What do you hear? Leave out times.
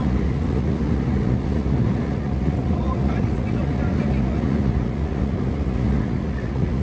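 Maruti Suzuki Eeco petrol van cruising at highway speed, heard from inside: a steady, loud mix of engine drone, tyre rumble and wind noise.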